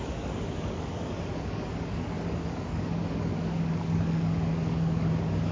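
Steady rush of river water, with a low steady hum coming in about two seconds in and growing louder toward the end.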